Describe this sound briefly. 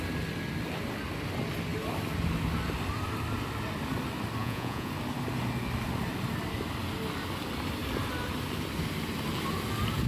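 Outdoor ambience picked up by a smartphone's microphone: a steady low rumbling noise with wind buffeting the mic.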